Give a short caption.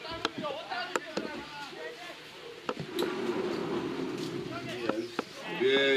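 Footballers' voices shouting and calling across the pitch.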